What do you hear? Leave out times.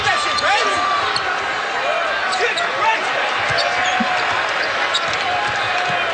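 A basketball being dribbled on a hardwood court, with repeated sharp bounces and short sneaker squeaks, over steady arena crowd chatter.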